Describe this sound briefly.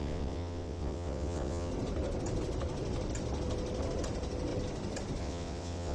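Busy underground railway station concourse: a steady wash of passengers' footsteps and murmuring voices, with scattered sharp clicks.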